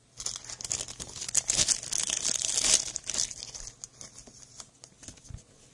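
Thin plastic crinkling and rustling as trading cards and their wrappers and sleeves are handled. It is loudest from about half a second to three seconds in, then dies down to light handling noise.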